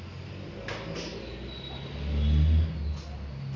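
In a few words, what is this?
rumble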